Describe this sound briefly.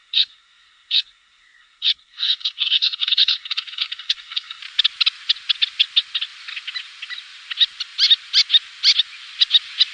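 Little terns calling.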